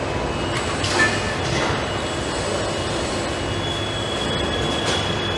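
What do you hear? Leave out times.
Car assembly plant floor noise: a steady machinery din with faint high whines.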